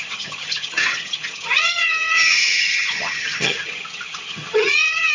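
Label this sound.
cat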